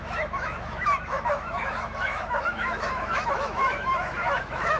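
Many dogs barking and yelping at once, a dense chorus of overlapping barks from a shelter full of dogs.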